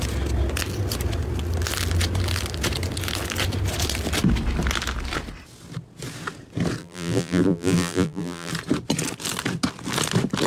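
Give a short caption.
Hands kneading, stretching and squeezing slime: dense crackling, popping and squelching clicks.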